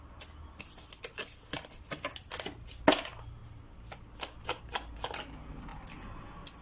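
Tarot deck shuffled by hand: a run of quick papery clicks and slaps as the cards are pushed and tapped together, the loudest about two and a half seconds in, thinning out over the last couple of seconds.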